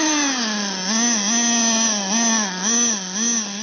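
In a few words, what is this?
RC car engine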